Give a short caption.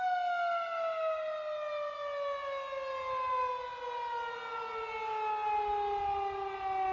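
Federal Signal 2001-130 single-tone chopper siren sounding a steady alert.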